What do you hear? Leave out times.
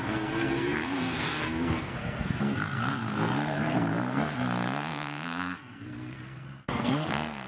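Enduro motorcycle engines revving hard off-road, pitch climbing and dropping with throttle and gear changes, in several short takes that cut abruptly from one to the next.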